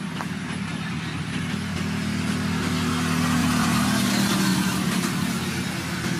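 A motor vehicle's engine passing by: a low engine hum with road noise that swells to its loudest about halfway through and then fades.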